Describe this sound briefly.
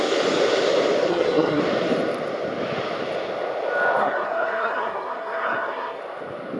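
Twin-engine Airbus A320-family jet airliner passing low overhead on final approach with its landing gear down.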